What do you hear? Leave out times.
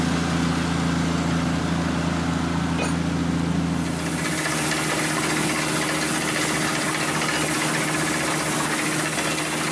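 Machinery of a water-well drilling rig running steadily with an engine hum.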